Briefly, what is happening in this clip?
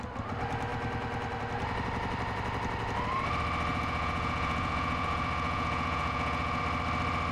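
Electric sewing machine stitching a seam through fabric and quilt batting.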